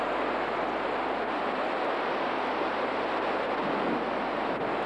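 Stadium crowd noise: a steady din of many voices talking and calling at once.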